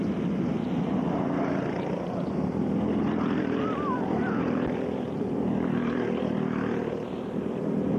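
Small 5 hp single-cylinder go-kart engines buzzing steadily as the karts race around a dirt oval, one kart passing close about three and a half seconds in.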